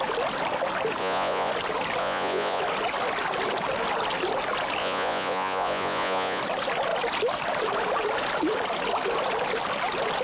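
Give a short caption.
Steady running, trickling and bubbling water, without a break.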